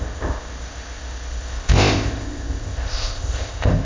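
A single sharp thud about two seconds in, the loudest thing here, followed near the end by a lighter knock.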